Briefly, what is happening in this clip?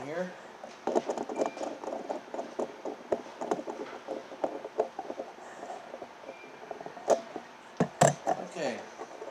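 Small metal clicks, taps and rattles of hand-tool work on a car's instrument cluster, as a ring terminal is run down onto its ground stud with a nut driver and the wires are handled.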